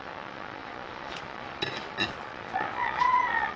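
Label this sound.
rooster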